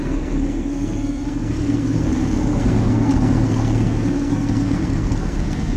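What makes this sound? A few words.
diesel locomotive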